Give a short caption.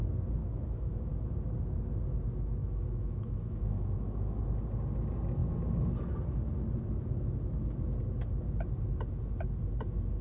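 Cabin sound of a turbocharged Citroën C4 Lounge THP driving: steady engine and road rumble.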